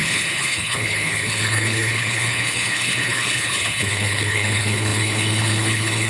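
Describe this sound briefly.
1965 BTM Cheetah Roadster's small-block Chevrolet V8 heard from the cockpit at racing speed, its pitch climbing hard under acceleration and dropping back several times as the car shifts and brakes for corners.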